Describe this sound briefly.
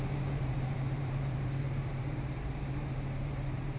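Steady low machine drone with a constant deep hum under a wash of noise, echoing in an underground bus station.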